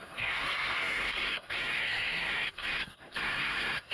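Harbor Freight pneumatic vacuum brake bleeder hissing as compressed air runs through it, drawing brake fluid out of a wheel cylinder's bleeder screw. The hiss starts about half a second in and cuts out briefly four times.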